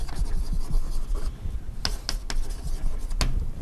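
Chalk writing on a blackboard: faint scratching with several light, sharp taps as letters are formed.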